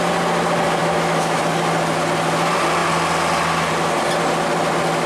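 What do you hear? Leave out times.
Cabin noise of a Mercedes-Benz intercity bus cruising on a highway: a steady engine drone with road and wind noise and a faint hum that drifts slowly in pitch.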